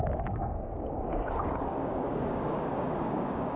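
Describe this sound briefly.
Muffled sloshing and gurgling of water heard by a microphone underwater, in irregular surges.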